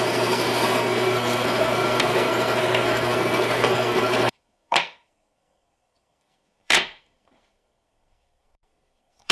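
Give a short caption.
Bandsaw running and cutting a slot into a wooden block.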